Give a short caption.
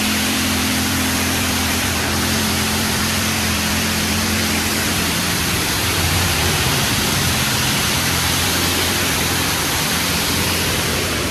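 High-pressure water jets from a PDQ LaserWash 4000 touchless car wash's spray arm hissing steadily against a car as the arm travels around it, with a steady low hum underneath.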